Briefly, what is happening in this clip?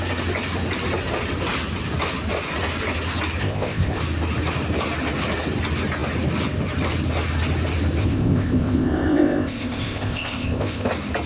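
Sri Lanka Railways diesel multiple-unit passenger train passing close by, its wheels clicking over the rail joints under a steady low engine drone.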